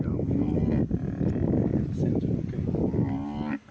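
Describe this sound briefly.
A baby hippo's low, moo-like bellowing distress calls, repeated several times as a lion bites it, over continuous rough scuffling noise from the struggle.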